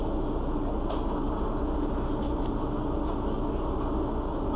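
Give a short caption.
Mercedes-Benz Citaro city bus's rear-mounted diesel engine idling steadily while the bus stands at a stop, a loud even rumble with a couple of faint clicks.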